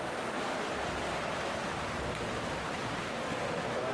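Steady, echoing wash of water noise in an indoor pool hall, from kayaks paddled through choppy pool water, with a faint click about halfway through.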